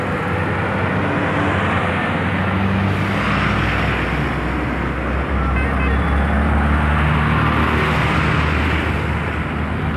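Highway traffic noise: vehicles passing with a low engine rumble that grows heavier about three seconds in, swelling and fading a few times.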